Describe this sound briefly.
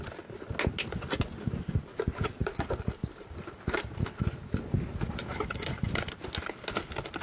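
Irregular light clicks and taps of a thin, cut-down plastic PET bottle being handled as an orchid's roots are pushed into it.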